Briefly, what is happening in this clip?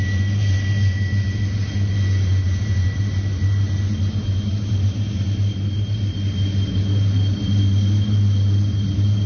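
CSX intermodal double-stack train's well cars rolling past: a steady low rumble of steel wheels on rail. A thin high squeal comes and goes over it.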